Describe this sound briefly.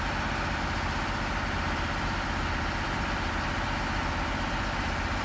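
Steady mechanical hum and noise of an EF81 electric locomotive running slowly on its own, without a train.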